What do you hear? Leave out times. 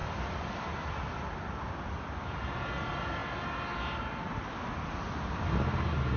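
Diesel locomotive's multi-chime air horn sounding in several blasts as a train approaches.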